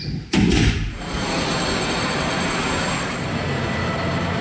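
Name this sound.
machinery hum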